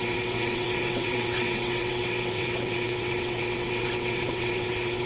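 Vintage Admiral 16R11 tube television set switched on and humming steadily at mains frequency while its tubes warm up, before any audio comes through.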